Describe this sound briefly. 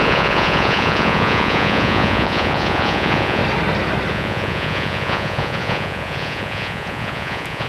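Class 52 'Western' diesel-hydraulic locomotive with twin Maybach engines passing close by.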